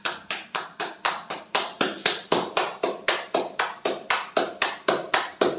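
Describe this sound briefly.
Hands slapping a ball of dough flat between the palms.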